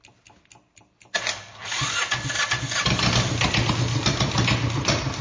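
Electric fuel pump ticking about four or five times a second; then, about a second in, the starter cranks the diesel engine, which has no glow plugs, and it catches and settles into a steady idle with its idle speed turned up.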